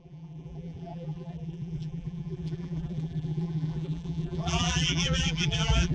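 Motorcycle engine running at low revs with a steady pulsing rumble as the bike rolls slowly, growing gradually louder. A voice cuts in near the end.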